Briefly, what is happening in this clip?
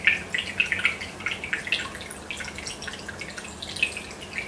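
Aquarium air bubbles rising and breaking at the water surface: an irregular patter of small plips and drips.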